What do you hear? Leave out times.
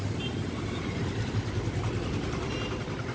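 Chopped onion and tomato sizzling on a flat iron griddle as they are stirred.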